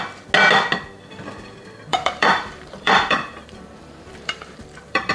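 Sauce-coated fried chicken being tipped and scraped from a stainless steel bowl onto a ceramic plate: a run of sharp clatters and knocks of metal on crockery. The loudest come in the first second and around three seconds in, with lighter knocks near the end.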